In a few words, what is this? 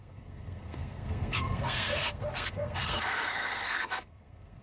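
power drill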